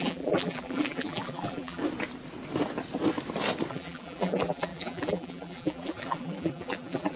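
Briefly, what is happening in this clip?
Close-up eating of an Oreo cream cake: wet chewing and smacking, with irregular crunches of Oreo cookie and sharp mouth clicks throughout. A faint steady hum sits underneath.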